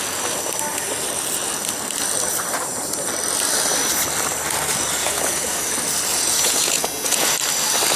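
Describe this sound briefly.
RC rock crawler grinding slowly over rock: a faint steady whine from the motor and gears, with small clicks and scrapes from the tyres on the stone.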